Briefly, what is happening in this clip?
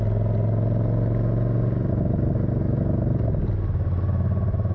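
Suzuki Intruder 1400's V-twin engine running under way.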